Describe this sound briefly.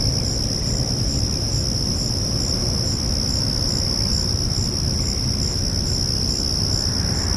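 Night chorus of crickets and other insects: a steady, high-pitched trilling that never stops.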